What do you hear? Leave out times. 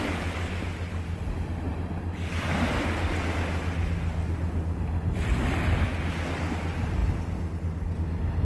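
Small waves breaking and washing up a beach.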